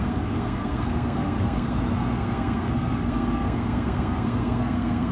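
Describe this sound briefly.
Steady drone of a commercial kitchen exhaust hood fan: a constant low hum with a fainter, higher tone above it.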